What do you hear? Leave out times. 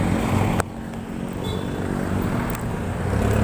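City street traffic.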